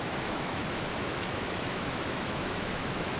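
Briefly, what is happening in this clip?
Mountain valley stream rushing steadily: an even, unbroken wash of water noise.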